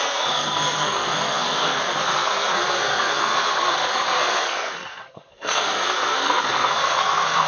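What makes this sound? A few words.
power tool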